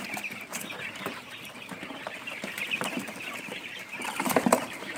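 A flock of month-old quail chirping and peeping together in short, overlapping calls, with scattered small clicks and scrapes, and a louder scuffle about four and a half seconds in.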